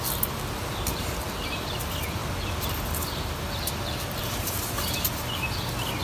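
Light clicks and taps of jalapeño peppers being handled and set down on a gas grill's metal grates and rack, over a low steady hum, with faint high chirps scattered through.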